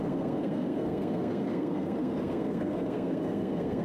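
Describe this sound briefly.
Boeing 737 jet engines at takeoff thrust during the takeoff roll, heard inside the cabin: loud, steady engine and rushing-air noise.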